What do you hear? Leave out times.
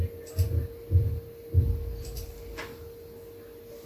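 Paneer being grated on a small handheld metal grater.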